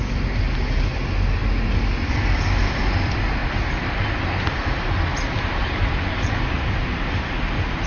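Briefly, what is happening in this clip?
Car cabin noise while driving at low speed: a steady low rumble of the engine and tyres on the road.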